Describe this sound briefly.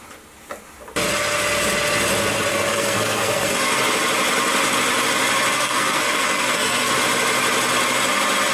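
Benchtop milling machine cutting a low-carbon steel block held in the vise: a steady, loud run of spindle and cutting noise.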